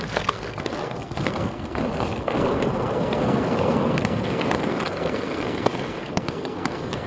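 Inline skate wheels rolling over rough concrete and pebbled paving: a gritty rolling noise that grows louder about two seconds in, with scattered sharp clicks.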